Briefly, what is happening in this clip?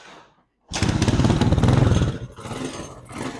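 1996 Honda XL 125's single-cylinder four-stroke engine being kick-started with the decompression lever: a first kick turns it over briefly.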